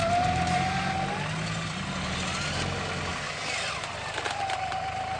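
Electric winch on the front bumper of an off-road 4x4 whining as it hauls the vehicle up a muddy slope. The whine's pitch drops and rises a few times as the load changes, over the low, steady running of the engine.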